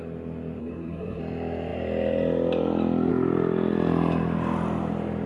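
A vehicle engine running close by, its sound swelling louder from about two seconds in and fading again toward the end, as a vehicle passing would. There is a single sharp click near the middle.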